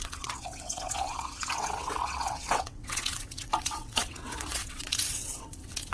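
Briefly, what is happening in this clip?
A thin stream of liquid pouring and splashing into a full aluminium pot of kheer, with irregular clicks and knocks throughout.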